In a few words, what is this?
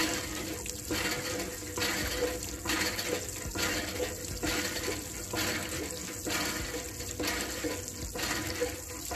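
water pump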